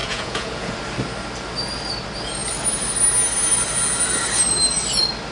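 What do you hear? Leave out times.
A dog whining in thin, high-pitched whimpers.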